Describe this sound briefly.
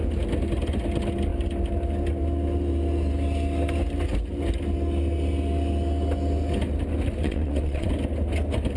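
Bobcat E50 mini excavator's diesel engine running steadily as the machine tracks and works.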